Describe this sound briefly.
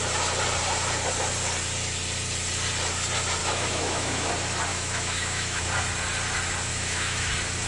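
Pressure washer kicking in and running steadily, its motor humming under the hiss of the jet. The spray is blasting degreaser and caked-on grease off a tractor engine, and the splash swells and fades as the wand moves over different parts.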